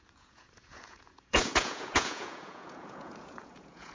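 Three shots from an AR-style semi-automatic rifle, a quick pair and then a third a moment later, each followed by a long decaying echo. This is the Mozambique drill's pattern: two to the body, one to the head.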